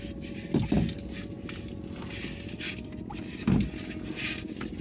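A fisherman handling a wet nylon trap net over a bucket in a wooden boat: soft rustling, with three dull knocks, two close together just under a second in and one near four seconds, over a steady low hum.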